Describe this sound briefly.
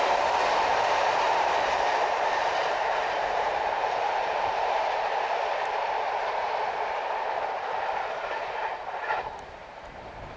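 JR 381 series electric multiple unit running past on the line.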